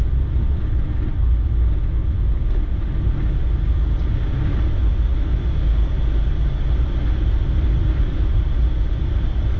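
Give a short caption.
Steady low rumble in the cockpit of a Boeing 787-8 as it taxis.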